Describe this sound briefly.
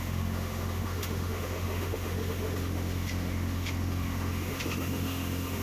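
Boat engine running steadily at idle, a constant low hum, with a few sharp clicks over it.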